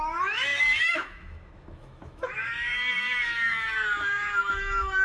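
Domestic cat meowing: a rising call that breaks off about a second in, then one long drawn-out meow of about three and a half seconds that drops slightly in pitch at its end.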